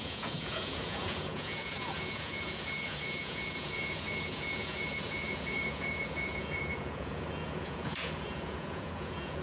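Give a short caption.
City transit bus with its engine running, heard from inside the cabin: two spells of air hissing, each with a rapid, evenly repeating beeping warning, and two sharp knocks in between.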